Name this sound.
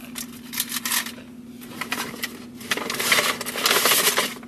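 takeout packaging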